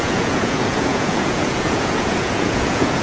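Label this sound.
ambient noise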